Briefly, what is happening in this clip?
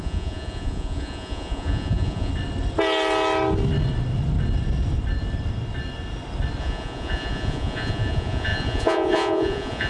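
Freight train hauled by diesel locomotives running past with a steady low rumble, and two short horn blasts.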